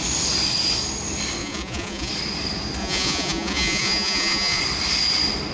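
MTR M-Train running in a tunnel, heard from inside the car: a steady low rumble with high, thin wheel squeals that come and go several times.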